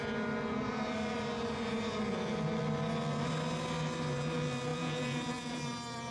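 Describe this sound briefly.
Several radio-controlled racing boats' small two-stroke engines running together, each at its own pitch, their notes drifting up and down as the boats mill on the course before a race start.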